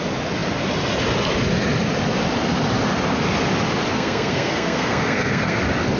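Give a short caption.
Ocean surf breaking on a black-sand beach.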